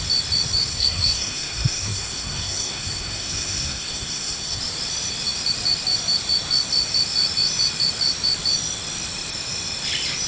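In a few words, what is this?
insect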